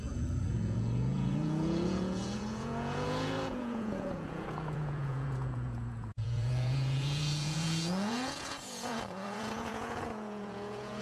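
A high-performance car engine revving hard under acceleration: the engine note climbs steadily for about four seconds, then drops as the throttle comes off. After an abrupt cut about six and a half seconds in, another loud pull rises, dips, holds and falls away near the end.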